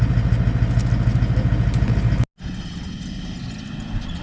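An engine running with a steady, rapid low pulse, which cuts off abruptly about halfway through. It gives way to much quieter background noise.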